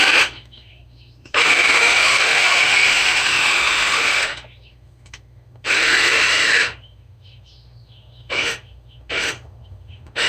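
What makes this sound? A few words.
RC tank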